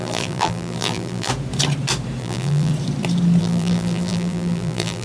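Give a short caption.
Glossy Mosaic football trading cards being flipped through by hand.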